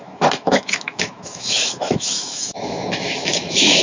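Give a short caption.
Tarot cards being handled on a wooden tabletop.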